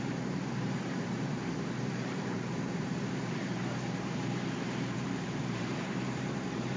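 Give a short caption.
Steady drone of a ship's engine underway, a constant low hum with wind noise over it.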